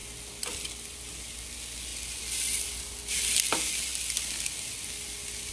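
Chicken quarters sizzling on a charcoal grill grate, the sizzle swelling louder about two and a half seconds in. A couple of short metallic clicks come from the tongs handling the chicken on the grate.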